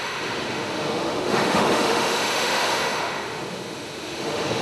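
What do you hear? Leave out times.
Ocean surf.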